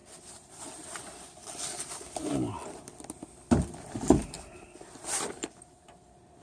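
Close handling noises: rustling, a short sound falling in pitch, then two sharp knocks about half a second apart a little past the middle, and a brief hiss near the end.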